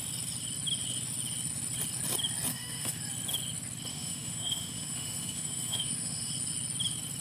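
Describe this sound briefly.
Insects chirping in a steady, even rhythm over a constant high-pitched insect drone.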